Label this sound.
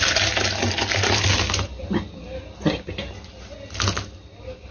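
pouring liquid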